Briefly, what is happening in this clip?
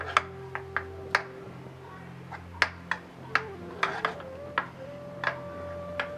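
Metal spoon clinking against the sides of a ceramic dish while stirring batter.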